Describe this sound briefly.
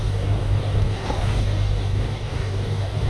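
Steady low hum of a boat's outboard motor idling.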